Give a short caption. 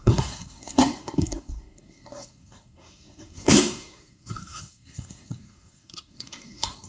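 A sealed box of baseball cards being opened by hand.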